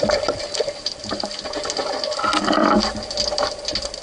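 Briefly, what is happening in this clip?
Underwater recording: a steady faint crackle of many small clicks.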